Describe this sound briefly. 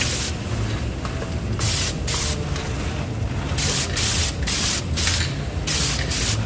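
Aerosol spray-paint can spraying in many short hissing bursts with brief gaps between them, laying a first coat of paint.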